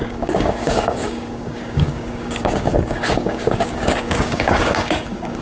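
Reusable plastic zip-top bag crinkling and rustling, with small irregular knocks, as whole vegetables (a squash, zucchini and a bell pepper) are pushed into it by hand.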